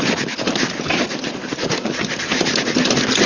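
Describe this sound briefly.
Mountain bike descending a dry dirt trail: tyres crunching over loose gravel, rocks and dry leaves, with a steady stream of small clicks and rattles from the bike.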